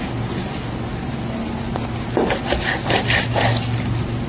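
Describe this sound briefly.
Small knife slicing grilled chicken breast on a plastic cutting board: scattered short scraping strokes and light taps of the blade against the board, at irregular intervals, over a low steady hum.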